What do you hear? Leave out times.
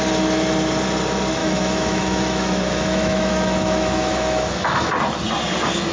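Komatsu PC200LC hydraulic excavator's diesel engine running steadily under load while it digs and swings soil, with a constant pitched hum. A few sharp knocks break in.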